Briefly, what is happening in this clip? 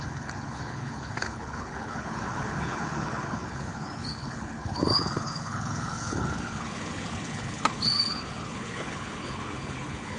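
Outdoor background with a steady low hum like distant traffic, a few short high chirps, and occasional light clicks and knocks of tools being handled in a plastic case.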